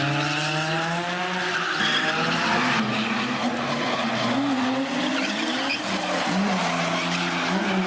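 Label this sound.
drift car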